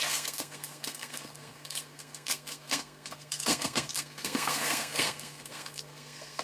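Hands opening a taped cardboard shipping box: cardboard flaps and packing tape rustling and crackling, with scattered sharp clicks.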